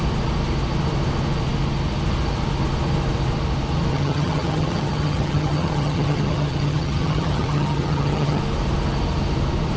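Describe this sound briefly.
Helicopter in flight: a loud, steady drone of engine and rotors with a constant low hum, unchanging throughout.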